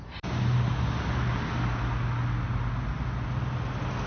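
Road traffic on a town main road: a steady wash of car noise with a low engine hum underneath.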